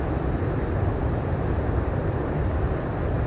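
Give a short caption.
Shallow creek water rushing over rocks and riffles: a steady wash of water noise.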